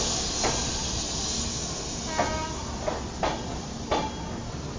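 Passenger train moving slowly out of a station: a loud, steady hiss that slowly dies away, over a low rumble, with a few faint short sounds in the middle.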